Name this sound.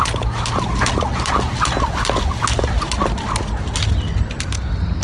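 jump rope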